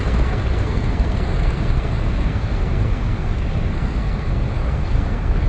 Linsen N. Rd., Zhongshan Dist. - Walking through the small streets
Walking through the small streets, Environmental sounds, Traffic Sound, Binaural recordings, Zoom H4n+ Soundman OKM II